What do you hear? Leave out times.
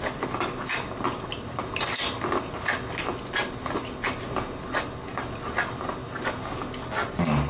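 Close-miked biting and chewing of boiled corn on the cob.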